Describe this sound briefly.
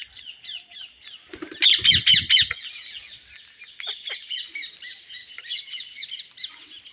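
Birds chirping: a steady chatter of many short, quick chirps.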